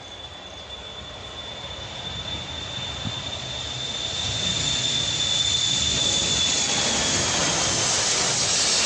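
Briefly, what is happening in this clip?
Boeing 737-400 freighter's CFM56 jet engines at takeoff power during the takeoff roll.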